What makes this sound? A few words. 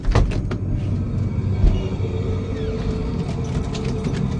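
hum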